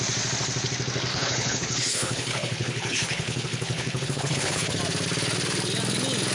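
A small engine running steadily with a fast, even pulse, a little louder from about four and a half seconds in. There is one brief sharp noise about two seconds in.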